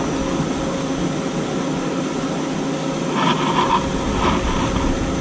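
Steady hiss of outdoor background noise on the camera's microphone, with a few faint short sounds about three and a half seconds in.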